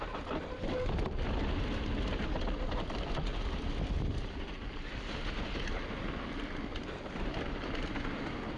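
Mountain bike rolling down a rough trail: tyres crunching over stones and the bike rattling, with a heavy low rumble that stays loud throughout and many small clicks and knocks.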